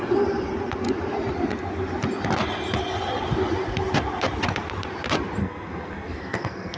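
Dry twigs and brush snapping and crackling underfoot in irregular sharp clicks, bunched in a few flurries, over a faint steady background hum.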